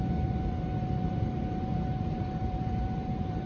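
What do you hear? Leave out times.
Cabin noise of a Boeing 777-300ER climbing out after takeoff.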